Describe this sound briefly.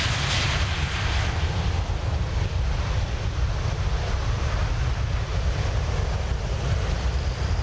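Boeing 737-800's CFM56-7B turbofan engines at takeoff thrust as the jet rolls down the runway.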